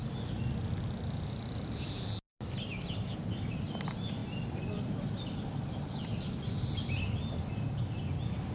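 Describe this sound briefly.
Insects droning steadily.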